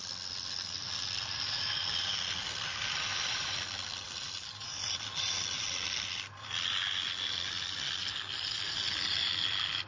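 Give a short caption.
Wood scraping against a turning tool on a spinning lathe workpiece over a steady low hum.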